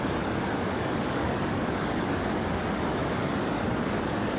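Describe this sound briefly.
Steady roar of rushing water, an even noise that does not change.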